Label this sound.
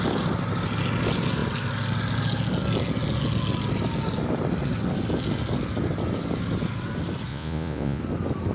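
siren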